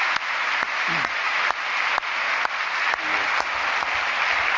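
Audience applause: a steady patter of many hands. A set of louder single claps stands out from it at about two a second and stops about four seconds in.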